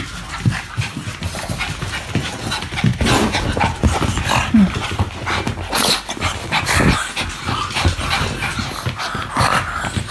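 A pug and a small long-haired dog play-wrestling up close: scuffling and panting, with a few sharp knocks, the loudest about six seconds in.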